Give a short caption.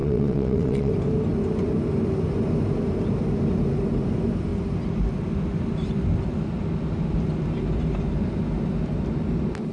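Steady low rumble inside the cabin of a Boeing 737-300 taxiing after landing, from its engines at idle and the rolling of the aircraft.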